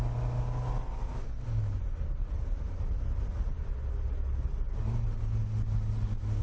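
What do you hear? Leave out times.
Toyota AE86 Corolla running at speed on an expressway with a steady drone of engine and road noise.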